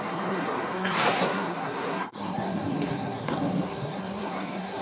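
A Stadtbahn light-rail car passes close by with steady running noise and a low hum, and a brief loud hiss comes about a second in. After a cut about two seconds in, trams stand at a platform with a steady whine over the running noise.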